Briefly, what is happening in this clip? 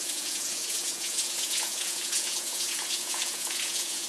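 Monsoon rain falling steadily, a dense hiss full of close drop hits, with a faint steady hum underneath.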